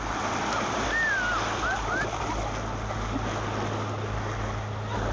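Shallow surf washing and splashing over sand, with a few short squeaky sliding calls between about a half and two seconds in, and a steady low hum underneath.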